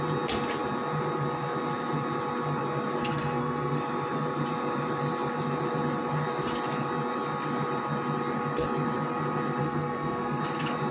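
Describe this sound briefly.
A steady mechanical hum runs underneath a few soft knocks of tomato pieces dropping into a plastic blender jug.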